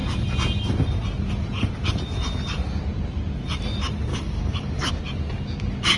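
Excited Pomeranian panting, with short high whines and yips scattered through.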